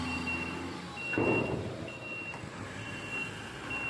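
Reversing alarm of a truck-mounted mobile crane beeping about once a second, one high tone per beep, over the low running of the crane's engine. A short rush of noise comes about one and a half seconds in.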